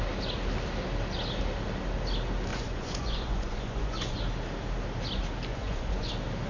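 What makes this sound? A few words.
bird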